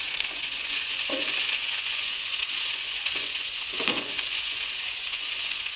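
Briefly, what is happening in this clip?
Sliced napa cabbage, carrots and cauliflower sizzling as they stir-fry in hot oil in a nonstick pan, with a steady hiss.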